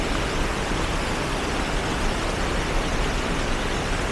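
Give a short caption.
River water rushing over a small weir and through rapids: a loud, steady rush with no letup.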